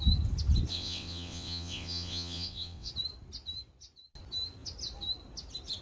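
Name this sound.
birds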